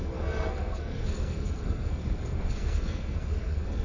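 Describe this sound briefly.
Inside a Wabtec diesel locomotive's cab at speed: a steady, heavy low rumble of engine and wheels on rail.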